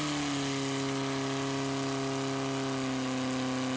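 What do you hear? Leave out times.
Portable fire pump's engine running hard at high revs while pumping water out to the hose lines.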